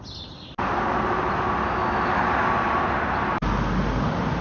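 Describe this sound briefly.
Outdoor city ambience in short spliced clips.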